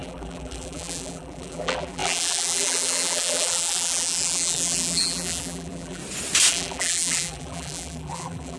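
Corded electric drill driving a screw through the aluminium sliding-door head track into the jamb: the motor runs loud for about three seconds, starting about two seconds in, then winds down with a falling whine. Two sharp knocks follow a second later.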